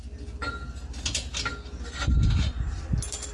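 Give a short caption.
Light metallic clinks of a bolt against the exhaust flange and surrounding metal as it is handled.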